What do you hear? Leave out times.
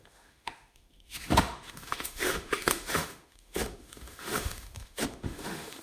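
Hands squeezing, pressing and pulling apart a large lump of thick slime mixed with clay and glitter, making irregular bursts of sticky crackles, pops and squelches.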